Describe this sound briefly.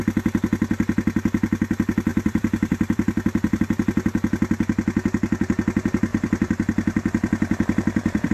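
Pit bike engines running.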